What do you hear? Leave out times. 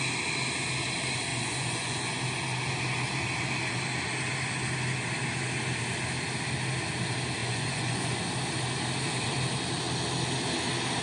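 ATR 72 turboprop airliner's twin Pratt & Whitney PW127 engines and propellers running at taxi power as it rolls in to park, a steady drone of propeller tones under a high whine and hiss.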